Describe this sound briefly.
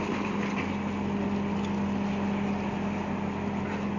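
Tracked hydraulic excavator's engine running with a steady hum.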